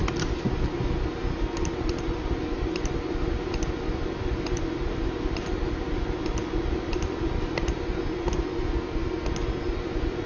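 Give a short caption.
A computer mouse clicking a dozen or so times at irregular intervals, over a steady low hum.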